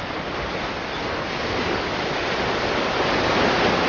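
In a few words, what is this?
waves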